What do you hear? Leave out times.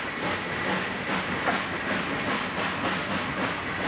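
Cab of a K-36 2-8-2 narrow-gauge steam locomotive working upgrade under a heavy tonnage train: a steady loud hiss and roar of steam.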